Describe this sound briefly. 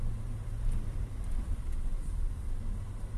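Inside a car's cabin driving over a rough unpaved dirt road: a loud, steady low rumble of tyres and engine.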